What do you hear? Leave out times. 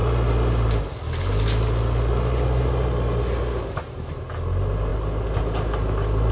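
JCB backhoe loader's diesel engine running hard as the front bucket pushes soil and boulders. The engine note sags and picks up again several times, with a few sharp knocks of rock.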